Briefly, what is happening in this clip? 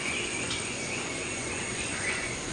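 Tropical jungle ambience: birds chirping over a steady background hiss.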